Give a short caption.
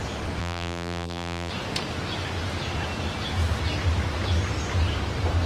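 Steady outdoor background hiss with faint, scattered chirps of small birds.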